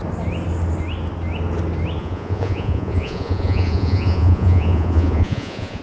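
Steady low engine hum, growing louder and then cutting off suddenly about five and a half seconds in. A small bird repeats a short rising chirp about twice a second.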